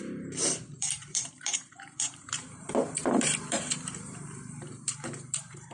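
Metal spoon and fork clinking and scraping against a glass jar and a plate while bagoong is dug out and served, a quick run of sharp clinks over a low steady hum.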